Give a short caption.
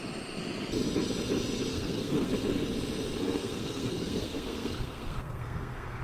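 Canister gas stove burner running with a steady roaring hiss as it heats water to the boil.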